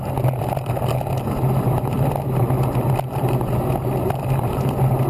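Riding noise of an electric mountain bike on a dirt track, picked up by a handlebar-mounted action camera: tyres rumbling over the ground and wind rushing over the camera, with a steady low hum underneath.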